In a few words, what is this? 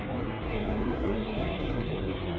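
wind noise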